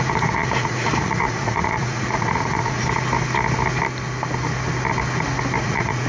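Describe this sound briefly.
Mercury 115 hp four-stroke outboard running steadily under way, a constant low hum, beneath irregular bursts of rushing, splashing water from the hull and wake.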